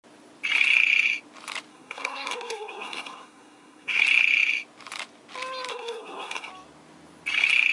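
Furby toy snoring as it falls asleep: a rasping in-breath followed by a whistled out-breath falling in pitch, repeated three times about every three and a half seconds, with small clicks between.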